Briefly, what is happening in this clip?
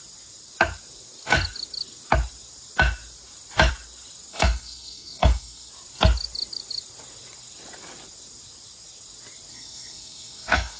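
Wooden mallet pounding the top of a bamboo stake to drive it into the ground.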